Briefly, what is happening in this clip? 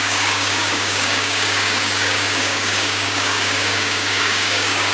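Steady hiss of koi tank equipment, pumps and aeration, with a constant low hum under it.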